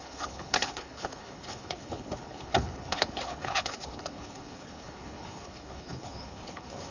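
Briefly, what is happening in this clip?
Scattered light clicks and rustles of a thin dashcam power cable being coiled and bundled by hand.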